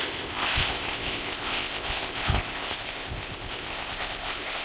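Plastic packaging crinkling and rustling as a black plastic courier mailer bag is opened by hand and clear plastic-wrapped items are pulled out of it.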